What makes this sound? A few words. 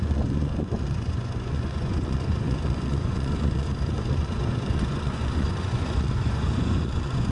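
boat engine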